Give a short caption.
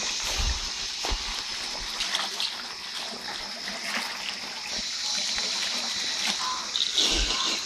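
Water trickling and splashing in an outdoor jacuzzi pool with bubbling jets, heard as a steady hiss, with a few low thumps.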